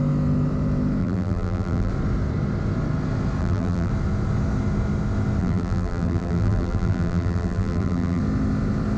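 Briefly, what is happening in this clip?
Kawasaki Z650's parallel-twin engine running at a steady, even pace under way, its note rising and falling slightly.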